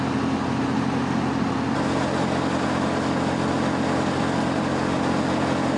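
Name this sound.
engine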